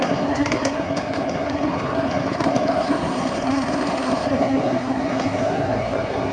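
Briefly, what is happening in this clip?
Optimum D180 x 300 mini lathe running, its spindle turning a cutter in a drill chuck against a metal workpiece: a steady motor and gear whine with hum.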